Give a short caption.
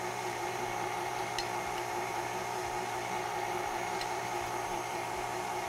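Electric mixer motor running steadily as it beats cake batter while flour mixture is added gradually, with a few faint clicks.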